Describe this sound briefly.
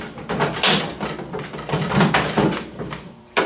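Irregular knocks, clicks and rubbing of a plastic door-interlock switch bracket being pushed back into place against the sheet-metal chassis of a microwave oven.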